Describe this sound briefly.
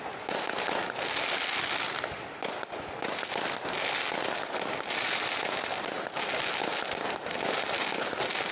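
Low-altitude fireworks display.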